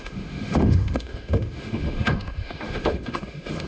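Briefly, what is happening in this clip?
Irregular knocks and clicks of gear being handled on a fishing boat's deck, over a low rumble.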